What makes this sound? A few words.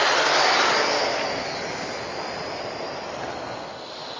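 drone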